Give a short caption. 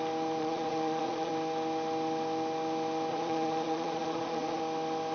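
Steady drone of a small helicopter in level cruise, heard inside the cabin: several constant humming tones over an even hiss.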